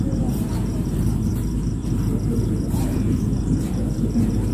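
Insect chirping in an even high-pitched pulse, about seven chirps a second, over a steady low hum and a faint murmur of distant voices.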